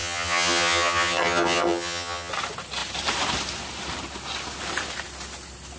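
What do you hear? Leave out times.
A hand tool striking bamboo over and over.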